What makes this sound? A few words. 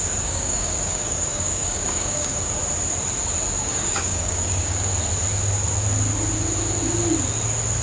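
bird call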